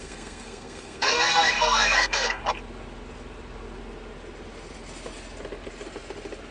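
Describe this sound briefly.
Jeep Wrangler engine running steadily at low speed, heard as a low hum inside the cab while it crawls down steep rock.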